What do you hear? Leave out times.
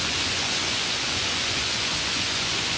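Steady rain falling, heard as a continuous even hiss.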